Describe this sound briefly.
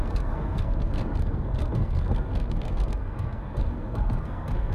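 Steady, loud low rumble with many short, light clicks scattered through it.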